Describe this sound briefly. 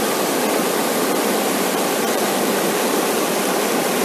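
Swollen, muddy monsoon floodwater rushing over rock ledges in steady, loud rapids.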